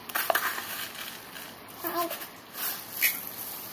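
Dry glutinous rice poured from a plastic cup into a stainless steel pot: short rattling hisses of grains, about half a second in and again about one and a half seconds in. A couple of faint short calls come in between.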